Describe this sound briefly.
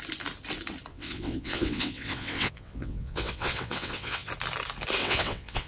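Close-miked handling of small plastic containers over a dish of slime: irregular clicks, scrapes and crinkling.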